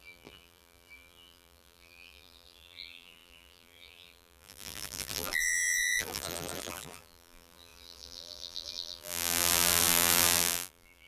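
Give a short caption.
Outdoor ambience with birds chirping faintly, broken by four loud bursts of hiss-like noise.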